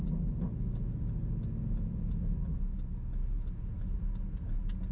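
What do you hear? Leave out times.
SUV's engine and road noise heard inside the cabin while driving.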